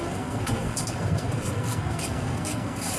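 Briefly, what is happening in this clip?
Knife clicks and scrapes on a wooden cutting board as eels are filleted, over a steady low kitchen hum. A few short hissing bursts come through.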